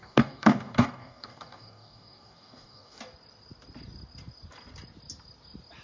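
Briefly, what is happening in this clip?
Insects around a hanging honeybee swarm: a steady high-pitched insect trill with bees buzzing.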